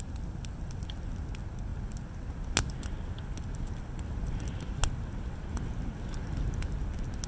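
Wood campfire burning and crackling, with small scattered pops and two sharper snaps about three and five seconds in, over a steady low rumble.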